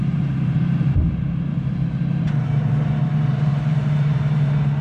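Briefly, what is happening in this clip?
Uragan rocket launcher's heavy truck engine running steadily, a low drone with no rocket launches heard.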